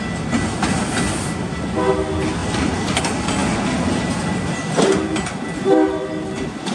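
Autorack freight cars rolling past: a steady rumble of steel wheels on rail with clicks over the joints. Three short pitched tones cut in, about one and a half, four and a half and five and a half seconds in.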